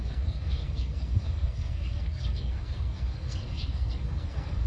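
Magpies giving short, high calls here and there over a steady low rumble.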